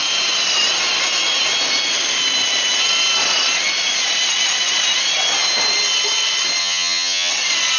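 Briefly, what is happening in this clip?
Grinder with a wire cup brush running at high speed with a steady high whine as it scrubs rust off the wheel hub's mounting face.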